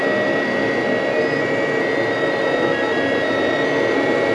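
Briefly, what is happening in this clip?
FLSUN delta 3D printer running a print: its stepper motors and fans whir steadily with a high, steady whine.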